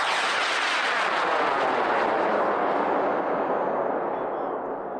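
High-power rocket motor (AeroTech J135) firing at liftoff: a sudden loud roar that starts at ignition, holds steady for about three seconds, then slowly fades and sinks in pitch as the rocket climbs away.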